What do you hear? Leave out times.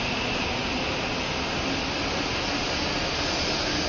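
W7-series Shinkansen train pulling out of the station and accelerating: the whine of its traction motors climbs steadily in pitch over the running noise of the cars, and the whole sound grows louder as it gathers speed.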